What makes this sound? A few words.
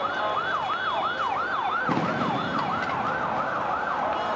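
siren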